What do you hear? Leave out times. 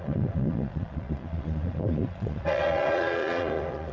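Long Island Rail Road diesel locomotive sounding its multi-tone horn in several separate blasts as it approaches, over the low rumble of the train.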